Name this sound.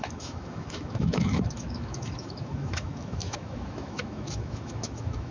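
ambience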